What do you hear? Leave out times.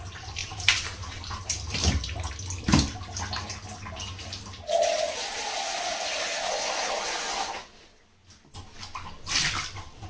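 Water running from a kitchen tap into a sink, with splashing and a few sharp knocks from things being handled under it. It comes in several stretches that cut off abruptly, the later ones fainter.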